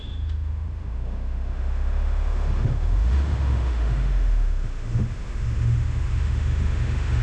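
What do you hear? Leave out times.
Open-top Moke car driving, its engine rumble mixed with rushing wind and road noise on a microphone held high above the car.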